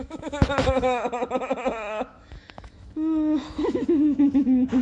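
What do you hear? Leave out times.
Laughter in two stretches, wavering and giggly.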